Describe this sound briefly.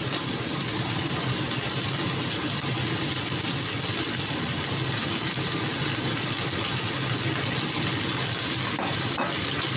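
Squid and vegetables stir-frying in a nonstick wok: a steady sizzle with the scrape and occasional tap of a silicone spatula tossing the food.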